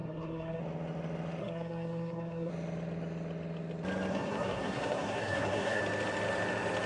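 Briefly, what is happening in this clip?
Tracked armoured vehicle driving over dirt.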